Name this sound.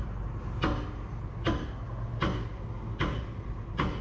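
hammer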